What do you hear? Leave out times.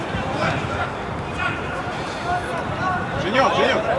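Indistinct shouts and talk of players across a football pitch, with two blasts of a referee's whistle.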